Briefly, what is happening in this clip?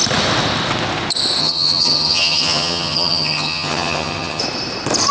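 Basketball game on an indoor court: sneakers squeaking again and again on the floor as players cut and stop, and the ball bouncing, in a large echoing sports hall.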